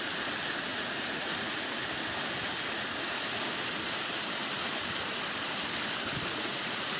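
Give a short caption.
Water rushing and splashing as it pours over a rock ledge in a small stream cascade, a steady close-up rush.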